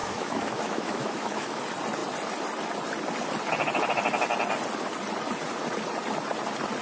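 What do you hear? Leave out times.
Frogs calling in a flooded rice paddy over a steady hiss.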